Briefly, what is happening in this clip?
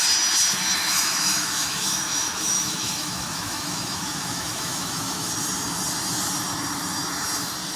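Twin rear-mounted Rolls-Royce AE 3007 turbofan engines of a United Express Embraer ERJ-145 regional jet, running loud and steady as the jet moves along the runway, with a high whine over the rush.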